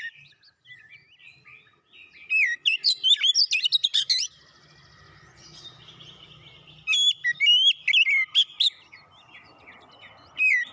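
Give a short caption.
Caged oriental magpie-robin (kacer) singing in full voice.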